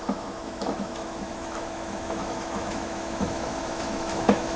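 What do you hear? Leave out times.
Portable 12-volt car fridge's compressor running with a steady hum that grows gradually louder. A plug knocks and clicks a few times against a power station's AC outlet as it is pushed in.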